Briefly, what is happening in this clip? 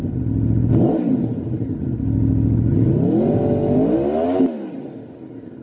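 Aprilia RSV4's 1000 cc V4 engine idling through a Lextek SP1 aftermarket silencer and being revved with the throttle.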